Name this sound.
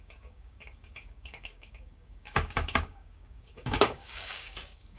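vacuum cleaner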